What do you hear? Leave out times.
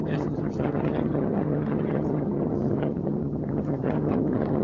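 Steady wind noise buffeting the microphone: a loud, low, unbroken noise with no distinct events.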